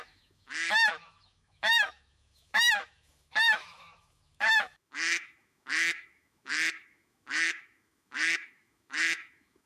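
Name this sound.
duck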